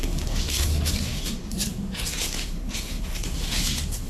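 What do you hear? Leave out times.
Small clear plastic bags of diamond painting drills crinkling and rustling as they are picked up and set down, in irregular short bursts.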